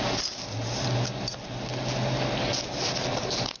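Handling noise of metal enamel pins being turned over in the fingers: a steady rustle with a few light clicks, over a steady low hum, cutting off abruptly just before the end.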